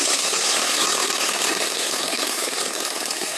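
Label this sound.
steam engine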